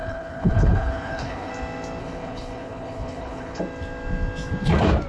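A steady machine hum made of several held tones, fading out about four and a half seconds in, with a heavy clunk about half a second in and two louder clunks close together near the end.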